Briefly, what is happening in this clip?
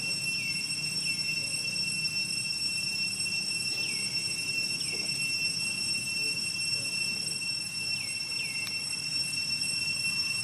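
Steady high-pitched insect drone, unbroken and with overtones, like a tropical cicada chorus.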